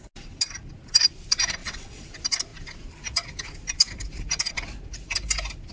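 A steel coach screw being wound by hand and spanner into a wooden pedestal hole packed with glued wooden coffee stirrer sticks: a run of irregular clicks and small creaks as the thread bites into the sticks. The sticks and glue are there to form a new thread in a hole that the screw would otherwise drop into.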